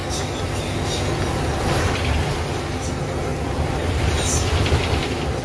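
Steady low engine and road rumble of a city bus in motion, heard from inside the passenger cabin.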